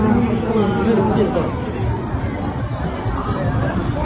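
Chatter of a crowd of people talking around the camera, several voices at once, with one voice clearer in the first second or so.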